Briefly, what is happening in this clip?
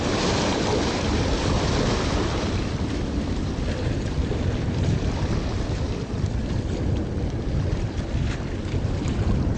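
Wind buffeting the microphone over waves washing against jetty rocks.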